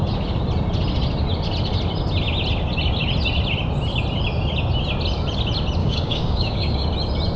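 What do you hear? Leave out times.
A chorus of birds chattering with rapid, overlapping chirps, over a steady low rumble of wind noise.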